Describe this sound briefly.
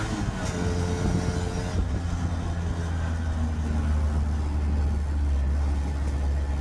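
Two-stroke engine of a 1964 Lambretta Series 3 scooter running on the road, its pitch climbing in long stretches as it accelerates.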